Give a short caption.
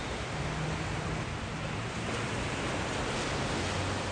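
Steady rushing noise of gentle surf on a sandy beach, with wind on the microphone.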